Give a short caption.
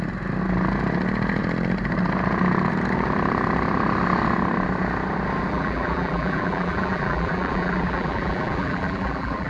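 Coleman minibike's small engine running under way on a dirt trail.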